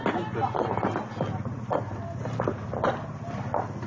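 Concrete interlocking paving stones clacking against each other as they are laid by hand: about seven sharp, irregular knocks.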